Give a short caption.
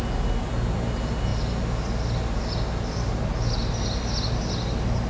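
Steady low hum and hiss of room background noise.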